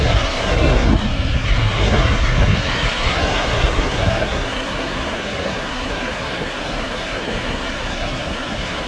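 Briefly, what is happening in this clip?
Water pouring over a small river weir.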